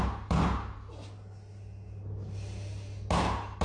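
A mallet knocking on a wooden stick held against a man's back, four sharp knocks in two pairs about half a second apart, the second pair about two and a half seconds in: percussive tapping of the back muscles.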